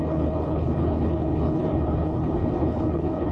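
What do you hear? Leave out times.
Cabin noise of a Boeing 737-800 climbing out after takeoff, heard from a window seat beside its CFM56-7B turbofan: a steady drone with a low hum, several steady tones and one mid-pitched tone that pulses evenly, under a steady rush of air.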